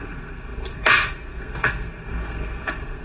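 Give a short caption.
Kitchen knife slicing a yellow bell pepper into strips on a plastic cutting board: four sharp taps of the blade striking the board.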